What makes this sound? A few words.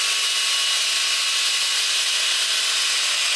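small engine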